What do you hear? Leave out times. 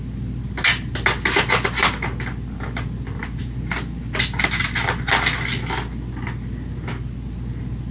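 Cat batting the ball around a plastic ring-shaped ball-track toy, the ball clattering in the track.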